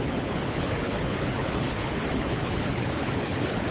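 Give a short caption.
Fast, shallow stream rushing steadily over rocks and riffles close to the microphone.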